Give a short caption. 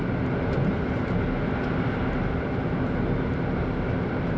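Running sound inside a KiHa 85 diesel railcar on the move: a steady rumble of wheels on rail and an underfloor diesel engine hum.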